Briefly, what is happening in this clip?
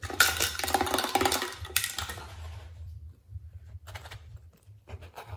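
Hands handling small plastic containers over a glass dish of slime: a plastic bottle shaken out and a zip pouch opened, with small beads and sprinkles tipped into the dish.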